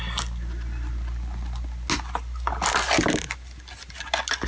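Scissors snipping the plastic tag fasteners that hold a doll to its packaging: a few sharp clicks and snips, the loudest about two seconds in, with light handling rattles between.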